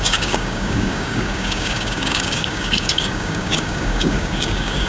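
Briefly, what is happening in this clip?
Cloth rubbing against a laptop's metal heatsink and fan assembly, with scattered light clicks and clinks as the part is handled and turned, wiping old thermal paste off the contact plate.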